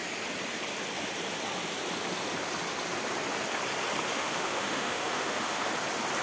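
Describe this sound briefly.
Mountain stream and small waterfall rushing over rocks.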